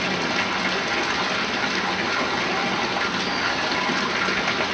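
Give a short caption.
Steady rushing background noise with a faint low hum underneath; nothing stands out above it.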